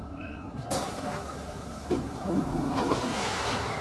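Electric commuter train standing at a station: a sudden hiss of released compressed air about a second in, a knock about two seconds in, then more air hissing, from the train's pneumatic doors and brakes, over a steady low hum.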